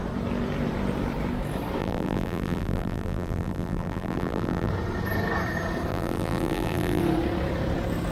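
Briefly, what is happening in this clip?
Road traffic.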